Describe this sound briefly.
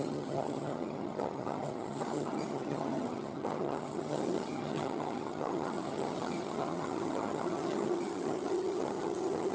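Keihan electric train running through the station, its wheels clattering over the rail joints, with a rising motor whine.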